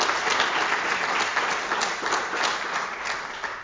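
Audience applauding at the end of a talk, dying away near the end.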